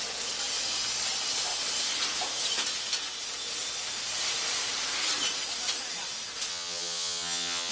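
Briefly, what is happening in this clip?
Automatic carton case-packing machine running: a loud, steady hiss with scattered clacks and knocks from its moving parts.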